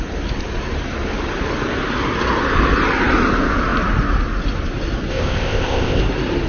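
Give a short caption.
Road traffic heard from a bicycle.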